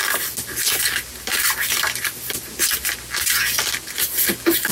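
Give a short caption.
A paper digipack album case and its contents being handled and opened: a string of short, faint rustles and crinkles of paper and card.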